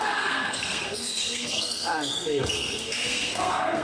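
Badminton rally: rackets striking the shuttlecock several times, the sharp hits echoing in a large sports hall.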